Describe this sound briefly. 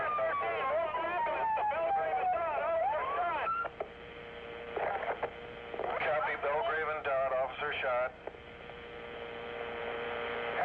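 Recorded police two-way radio traffic: garbled, unintelligible voices in short transmissions. A steady hum tone fills the pauses, and a thin whistle falls slowly in pitch behind the first transmission.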